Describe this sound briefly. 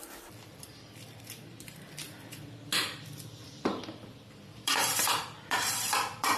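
Metal spoon scraping and clinking against a perforated stainless-steel steamer pot while mashing cooked banana.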